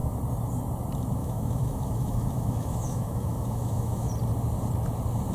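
Steady low rumble with faint, high, falling chirps from small birds several times over it.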